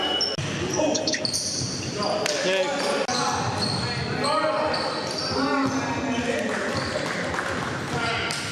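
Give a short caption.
Basketball game sound in a large gym: a ball bouncing on the hardwood floor, with players' voices calling out and echoing in the hall.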